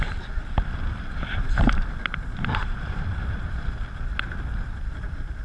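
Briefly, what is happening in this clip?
Wind buffeting the microphone and water rushing past an International Moth sailing dinghy under way, a steady rumbling noise with a constant hiss. Scattered sharp clicks and knocks come through the rush throughout.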